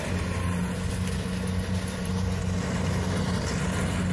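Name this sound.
combine harvester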